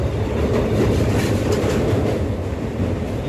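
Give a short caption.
Passenger train running across a steel truss railway bridge, heard from an open window of the coach: a steady, loud rumble.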